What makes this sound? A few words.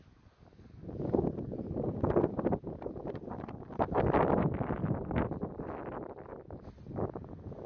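wind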